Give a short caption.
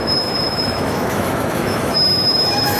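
Freight cars rolling slowly on yard track with a steady rumble.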